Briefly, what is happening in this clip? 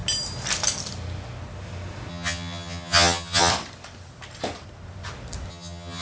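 Metal tools and parts being handled on a workshop floor.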